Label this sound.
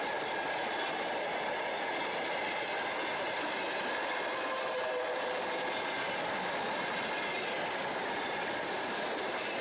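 freight train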